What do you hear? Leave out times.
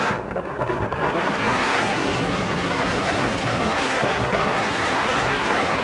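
Wind buffeting the microphone of a moving motorcycle, a loud steady rush with the bike's engine and road noise mixed in underneath.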